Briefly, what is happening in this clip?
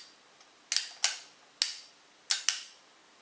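Two battle spinning tops clashing as they spin against each other in a plastic stadium.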